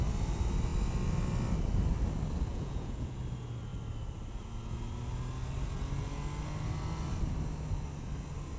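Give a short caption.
Triumph Tiger Sport 660's three-cylinder engine pulling under acceleration.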